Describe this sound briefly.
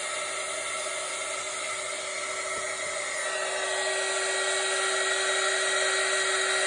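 Hair dryer running steadily, blowing wet acrylic pour paint out into a bloom.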